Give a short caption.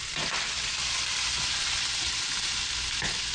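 Fish meat and onions sizzling in a skillet on a glass-top stove while being stirred with a spatula, with a few short clicks of the spatula against the pan.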